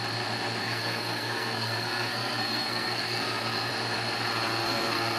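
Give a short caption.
Stepper-motor-driven rose engine lathe starting abruptly and running steadily.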